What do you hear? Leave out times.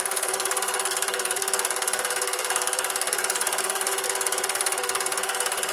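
Cine film projector running: a steady mechanical whirr with several constant tones, including a high whine, unchanging throughout.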